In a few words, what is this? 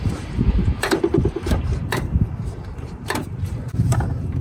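engine parts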